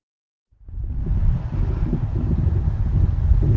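Silent for the first moment, then about a second in the 2003 Nissan 350Z's 3.5-litre V6 exhaust comes in close to the microphone: a loud, uneven low rumble with a rushing noise like wind on the mic. The engine is running while it burns off a Seafoam treatment, smoking out the tailpipes.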